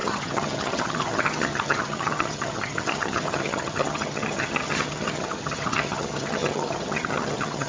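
Goat caldereta in coconut milk simmering in a pan, a steady fine crackle of small bubbles popping. The stew is cooking while the potatoes and carrots soften.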